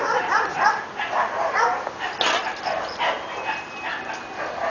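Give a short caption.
Two miniature dachshund puppies play-fighting.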